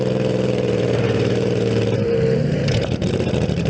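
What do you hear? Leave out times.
Demolition derby compact car's engine running loud and being revved up and down again and again as it drives, with a few short knocks and clatters along the way.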